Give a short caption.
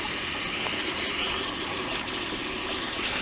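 Water from a garden hose running steadily into a Jeep Cherokee XJ's cooling system at the disconnected upper radiator hose, flushing old coolant through and out the bottom: a continuous hiss of flowing water.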